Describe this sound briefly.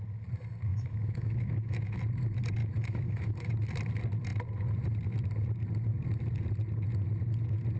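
Steady wind rumble on a camera carried on a moving mountain bike, with rattling clicks from the bike over rough ground.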